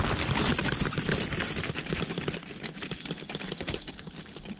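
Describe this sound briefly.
Loaded Brompton folding bike rolling over a loose gravel track, its small tyres crunching and the stones rattling.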